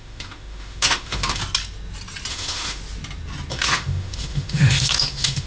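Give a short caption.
A hammer striking a broad doming punch against a silver sheet in repoussé work, raising the metal from the centre outward.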